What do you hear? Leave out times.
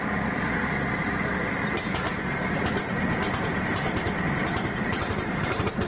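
Old Munktells tractor's hot-bulb engine running with a fast, steady beat of firing knocks.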